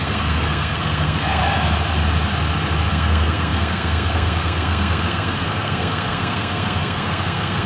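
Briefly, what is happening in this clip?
Steady background hum and hiss of room noise, like a ventilation or air-conditioning fan.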